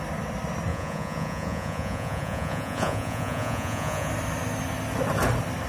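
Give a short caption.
Komatsu PC200 hydraulic excavator's diesel engine running steadily.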